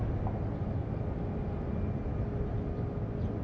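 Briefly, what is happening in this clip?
Distant Boeing 787-8 airliner on landing approach: a steady low rumble from its Rolls-Royce Trent 1000 turbofan engines.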